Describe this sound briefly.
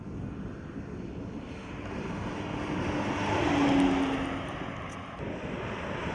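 2016 Mitsubishi L200 pickup driving past.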